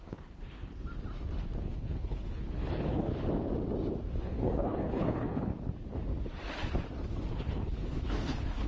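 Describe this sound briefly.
Wind rushing over the microphone of a camera riding down a ski slope, mixed with the scrape of a snowboard's edges on packed snow, rising and falling as the rider turns.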